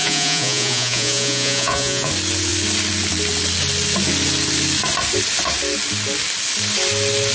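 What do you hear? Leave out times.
Chopped celery, garlic, bell peppers, onion and chicken pieces sizzling in oil in a stainless steel frying pan as they are stirred, with scattered sharp clicks of the utensil against the pan.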